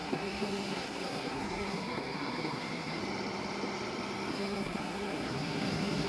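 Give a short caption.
Marine diesel engine running with a steady low drone that swells louder at times.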